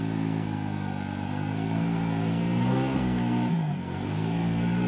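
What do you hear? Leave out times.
ATV engine revving up and down again and again as the four-wheeler is rocked back and forth to work free in deep mud.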